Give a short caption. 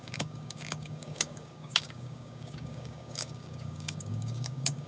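Carving knife whittling a small piece of wood: an irregular run of short, crisp snicks as each shaving is cut, some coming in quick clusters, over a faint low hum.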